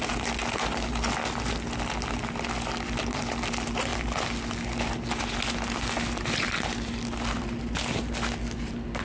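Red bubble-wrap packaging and clear plastic bags crinkling and rustling as hands pull the wrapped items out, with sharper crackles about four and a half and six and a half seconds in; the handling dies down near the end.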